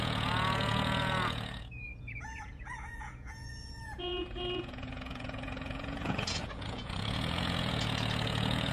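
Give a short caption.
Tractor engine running steadily.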